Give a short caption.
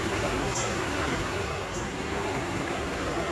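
Outdoor ambience: a steady hiss and low hum, with about eight short, high chirps from small birds scattered through it.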